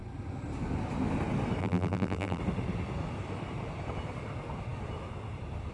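Locomotive-hauled passenger train passing close by on the track: a steady rumble of wheels on rails that builds to its loudest about two seconds in, then slowly fades.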